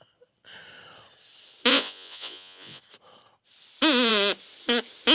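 Homemade drinking-straw oboe blown in short, buzzy honks with a wobbly pitch: one brief toot about one and a half seconds in, then three louder honks near the end, the last held for about half a second.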